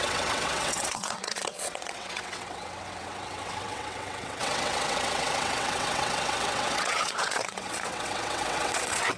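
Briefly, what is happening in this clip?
A car engine running at idle while its tyre rolls over plastic toys. Several times a burst of sharp cracking and crunching breaks in as a toy is crushed under the tyre.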